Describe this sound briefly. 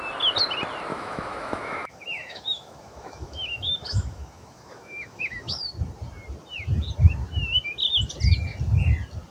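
Small birds chirping and calling in short, repeated notes.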